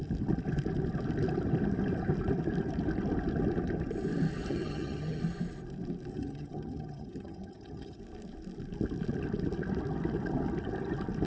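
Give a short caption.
Scuba regulator breathing heard underwater.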